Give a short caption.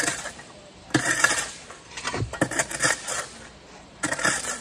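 Hand digging tools working gravelly dirt at a post hole.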